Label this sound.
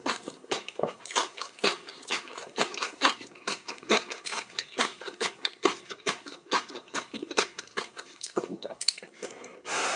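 eating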